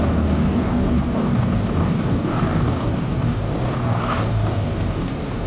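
Toyota MR2 Turbo's turbocharged four-cylinder engine running at low revs, heard inside the cabin as a steady low hum that fades slightly.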